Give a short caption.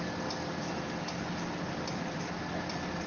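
Labelmen PW-260R label printing press running steadily: a continuous mechanical din with fast, fine ticking, a low hum and a high whine.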